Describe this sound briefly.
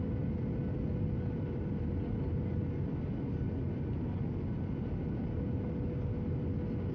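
Steady cabin noise of a Boeing 737-800 on short final approach: the rush of airflow and its CFM56-7B turbofans at approach power, with a faint steady hum running through it.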